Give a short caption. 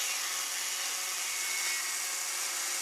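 Cordless Stihl battery chainsaw running steadily with a constant motor whine as its chain cuts deep vertical grooves into a wooden log.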